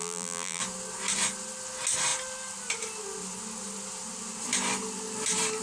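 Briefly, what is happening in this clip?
Kitchen knife chopping diced potato on a plastic cutting board.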